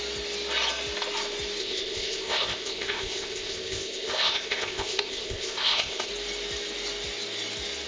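Small drum coffee roaster running near the end of a roast, with a steady motor hum and coffee beans tumbling and rattling in the rotating drum. Four short scraping rattles come about every second and a half as the sample trier is worked to check the beans.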